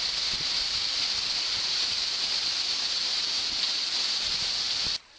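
Waterfall rushing, a loud steady roar of falling water with wind gusting on the microphone. It cuts off suddenly about five seconds in, leaving a much quieter background with a few faint short ticks.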